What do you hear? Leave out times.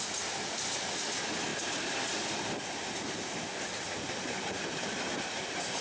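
A Class 66 diesel locomotive passes hauling a long intermodal container train, and its container wagons keep rolling by with a steady rumble and wheels clattering over the rail joints.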